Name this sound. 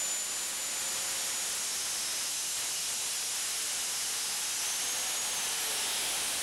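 angle grinder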